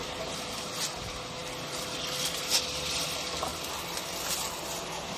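Steady hiss of a steaming aluminium bun steamer, with a few light crinkles and taps as steamed buns are picked out by a hand covered in a plastic bag.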